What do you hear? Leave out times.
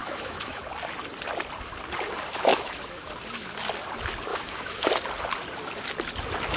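Water sloshing and splashing as several people wade through shallow water dragging fishing nets.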